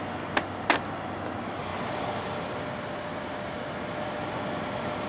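A 2000 Quasar Cool Look HQ2061FH 6000 BTU window air conditioner running, its fan blowing and compressor on, in a steady even hum with a faint tone; the unit is working properly. Two light clicks come about half a second in.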